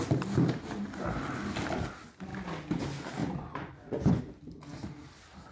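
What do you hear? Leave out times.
Cardboard shipping box and boxed model kits being handled: cardboard scraping and rustling as boxes are lifted out and set down on a countertop.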